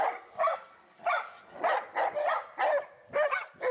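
Leonbergers barking in quick, repeated play barks, about two a second, as they wrestle.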